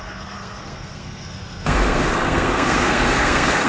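Steady road and engine noise heard from inside a moving car. It is fairly low at first, then jumps abruptly louder a little under two seconds in and holds steady.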